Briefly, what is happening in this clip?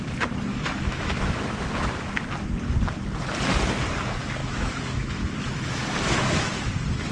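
Wind buffeting the microphone: a steady low rumble with rushing gusts that swell and fade a few times.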